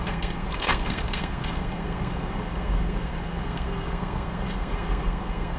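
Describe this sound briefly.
Foil Pokémon booster pack wrapper being crinkled and torn open by hand.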